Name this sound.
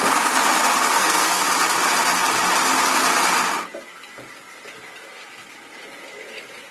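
model train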